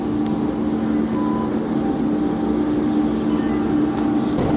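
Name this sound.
machine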